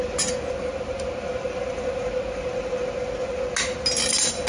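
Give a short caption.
Steel farrier's hand tools working a horse's hoof: scattered sharp clicks and knocks.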